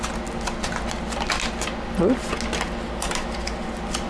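A deck of tarot cards shuffled overhand in the hands: an irregular string of light clicks as the cards slide and tap against each other.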